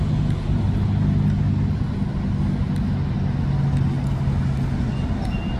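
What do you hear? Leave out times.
Steady low rumble of road traffic.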